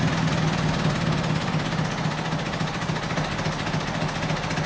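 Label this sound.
locomotive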